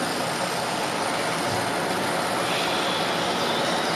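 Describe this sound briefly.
Electric model train running along the track, a steady mechanical rattle of its motor, gears and wheels on the rails.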